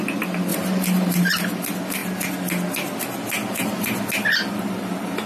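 Lutino cockatiel hissing in a run of short sharp puffs, with two louder hisses about a second in and near the end: defensive hissing at a hand reaching toward its nest tube.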